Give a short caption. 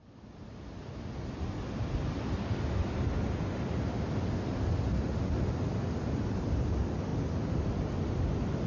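Steady rushing of the Alberta Falls cascade, white water pouring over granite, with a deep rumble.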